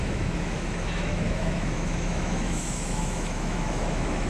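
Street traffic noise: a steady low rumble of running vehicle engines, with a short hiss about two and a half seconds in.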